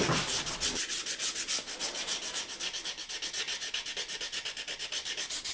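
Hand sanding with sandpaper: quick, even back-and-forth rubbing strokes, about five a second, starting about a second in.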